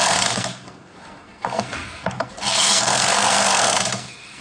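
Cordless drill-driver running in two bursts as it drives in the screws that fasten a wheel to a balance scooter's chassis. A short burst comes at the start, then a longer one of about a second and a half from about two and a half seconds in, with a few light clicks between.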